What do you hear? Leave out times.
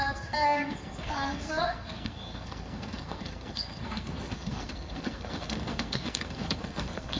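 Hoofbeats of a grey horse working on a soft rubber-chip arena surface.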